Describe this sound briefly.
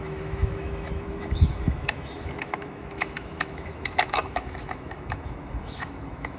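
Small screwdriver turning out screws from the plastic cyclone assembly of a Dyson V8 cordless vacuum: irregular small clicks and creaks of the driver tip and the plastic housing as each screw is backed off.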